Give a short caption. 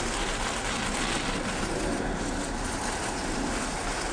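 Water spraying from a garden hose nozzle onto the ground in a steady, even hiss.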